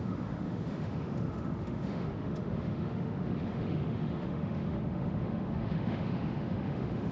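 Steady low rumble of a large cruise ship's machinery heard across the water, with a hiss over it and a faint steady whine in the first few seconds.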